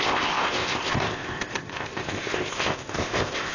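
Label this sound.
plastic bag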